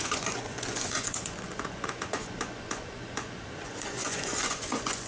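Light, irregular clicks and rustles of a paper hang tag being handled.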